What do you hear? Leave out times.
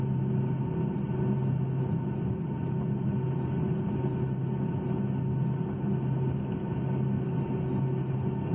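Steady cabin noise inside a Boeing 757-200 taxiing, its engines running: an even rush with a low, unchanging hum and a few steady tones.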